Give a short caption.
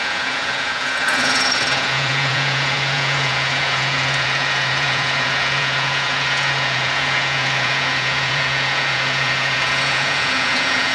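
Homemade lathe driven by a salvaged treadmill motor, running with the chuck spinning.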